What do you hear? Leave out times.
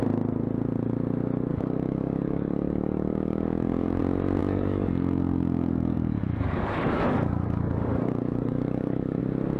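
Motorcycle engine running as the bike rides along, its pitch climbing and dropping several times as it speeds up and eases off. A few short bursts of rushing noise sound over it.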